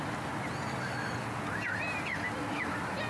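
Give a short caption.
Outdoor ambience: a steady rumbling hiss.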